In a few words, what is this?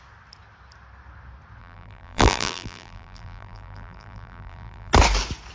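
pistol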